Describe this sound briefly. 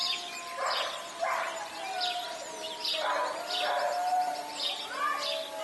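The wine cooperative's siren winding down, its tones sliding slowly lower and fading out, while birds sing over it with repeated short chirps and a few louder warbled calls.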